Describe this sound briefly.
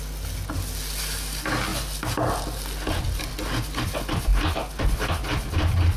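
Kitchen knife slicing a block of palm sugar on a plastic cutting board.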